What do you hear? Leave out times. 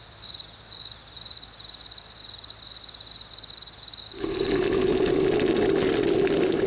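Crickets trilling steadily in the night.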